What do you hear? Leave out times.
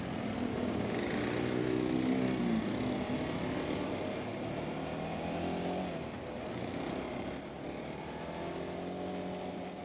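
KTM 390 Adventure's single-cylinder engine pulling away through traffic. It revs up and drops in pitch at each gear change, several times over, under a steady rush of wind.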